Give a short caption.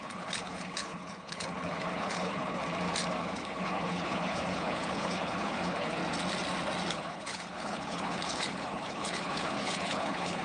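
Fish-feed extruder driven by a Toyota 7K 1800cc four-cylinder engine running on LPG, the engine and belt-driven extruder running steadily under load, with many sharp irregular clicks and crackles over the steady hum.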